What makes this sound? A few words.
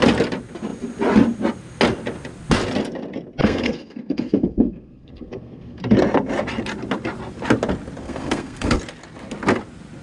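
hatchet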